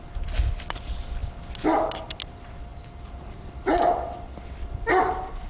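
Bullmastiff puppy barking three times in play at a cat, short barks with the second the loudest.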